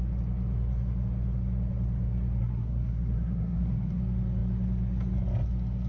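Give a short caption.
A farm machine's diesel engine running steadily at constant speed, a deep, even drone, with a few light clicks over it.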